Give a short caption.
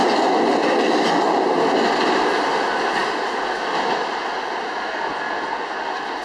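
Two New York City Subway trains, an R160 Q train and a B train, running through the station on the tracks either side of the platform, their wheels rumbling on the rails.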